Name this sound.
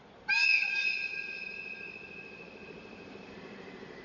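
train horn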